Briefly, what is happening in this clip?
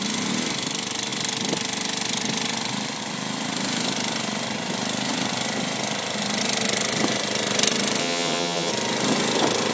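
Yamaha Kodiak 400 ATV's single-cylinder four-stroke engine running steadily, growing gradually louder as the ATV drives up close.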